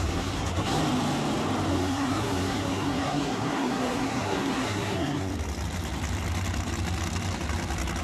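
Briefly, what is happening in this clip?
Supercharged nitro funny car engines running loud and steady.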